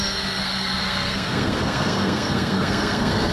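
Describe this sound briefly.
Q450 quadcopter's brushless motors and propellers droning steadily, heard from the camera on board.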